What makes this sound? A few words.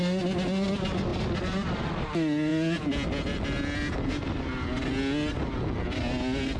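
engine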